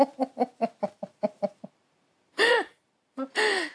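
A person laughing: a quick run of short staccato laughs, about five a second, then a pause and two longer, higher wheezy laughs near the end.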